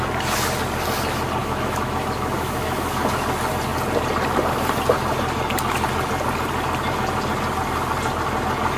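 Old wooden fishing boat's inboard engine running steadily under way, a low even drone, with water washing along the hull and a light knock about five seconds in.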